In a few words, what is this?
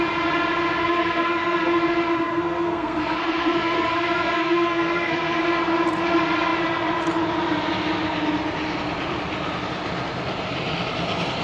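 steam locomotive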